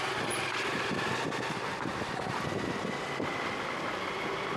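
Vehicle driving along a road: steady running noise with scattered short knocks and rattles.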